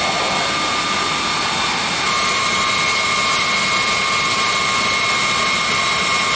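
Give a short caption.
Steady jet-turbine whine: a high whistling tone over a rushing hiss, its level stepping up or down abruptly a few times.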